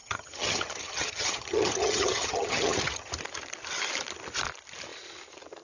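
Rustling and crinkling handling noise as a rat snake is caught and lifted in a long-handled metal snake grabber, with a few sharp clicks, the loudest about four and a half seconds in.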